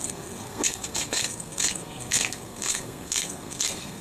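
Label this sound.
pepper grinder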